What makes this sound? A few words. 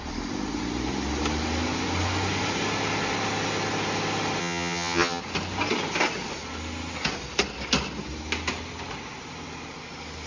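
garbage truck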